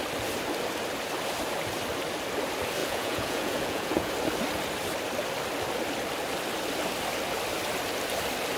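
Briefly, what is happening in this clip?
Shallow, clear river running over a gravel bed, a steady rushing with some trickling.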